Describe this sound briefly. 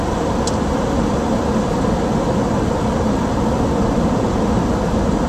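Steady road and engine noise inside a car cruising at an even speed.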